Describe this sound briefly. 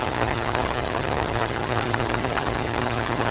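Airbus A320's two jet engines at takeoff thrust as the airliner climbs out after lift-off: a steady, broad rushing noise with a deep rumble underneath.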